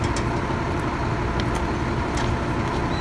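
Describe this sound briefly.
Steady low mechanical hum and rumble, like an idling engine or running machinery.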